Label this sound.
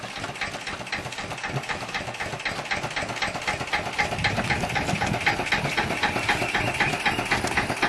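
boat engine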